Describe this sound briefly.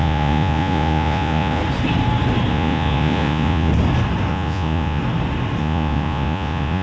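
Running sound of a JR West 207 series electric train heard from inside the car: the early VVVF inverter and traction motors whine in a tone that rises slowly and steadily as the train gathers speed, over the rumble of wheels on rail.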